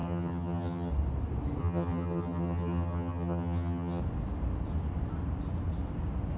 Rijeka, Croatia, Natural History Museum - Natural History Museum 01
Primorsko-Goranska županija, Hrvatska, 1 April, ~17:00